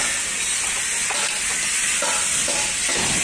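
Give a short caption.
Work noise in a truck body-building yard: a steady hiss with scattered clicks.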